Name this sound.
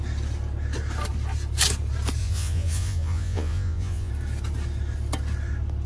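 shovel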